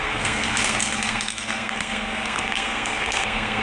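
Steady low hum of a running appliance, with several light clicks and knocks scattered through it.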